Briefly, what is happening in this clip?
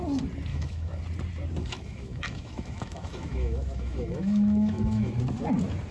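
Cows mooing: two long moos.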